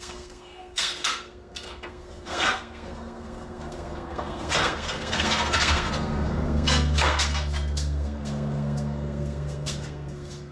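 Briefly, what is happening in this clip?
Steel stock and tools clanking and knocking on a metal workbench as pieces are handled, several sharp separate clanks.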